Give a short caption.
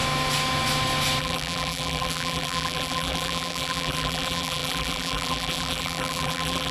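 Robot welding cell running: a steady machine hum over loud factory noise.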